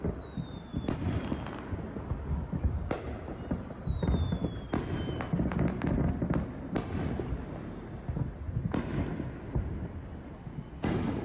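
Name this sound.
fireworks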